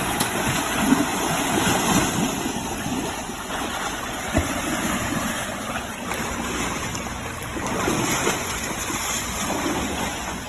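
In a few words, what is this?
water splashing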